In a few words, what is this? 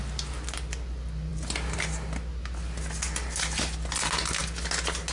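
plastic wrapper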